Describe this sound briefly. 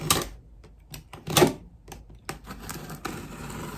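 Box cutter slicing through packing tape on a cardboard box.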